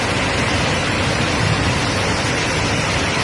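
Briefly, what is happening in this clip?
Steady, dense rushing noise of a heavy rainstorm.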